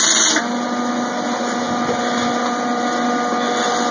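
A loud hiss stops abruptly about half a second in, leaving the welding machine's steady electrical mains hum.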